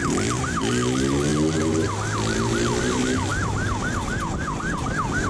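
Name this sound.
siren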